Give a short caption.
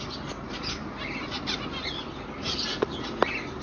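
A colony of aviary finches, mostly zebra finches, chirping continuously: many short, overlapping high calls with no pause.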